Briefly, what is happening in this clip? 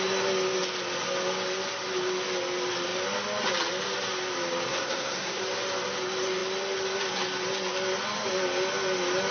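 A Vax Energise Pulse Pet 750 W bagless upright vacuum cleaner running steadily as it is pushed back and forth over carpet. Its motor note wavers a little as the machine moves.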